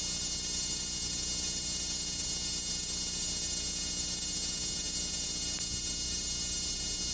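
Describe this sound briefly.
Steady electrical hum and hiss from a blank stretch of analog videotape playback, with no program sound.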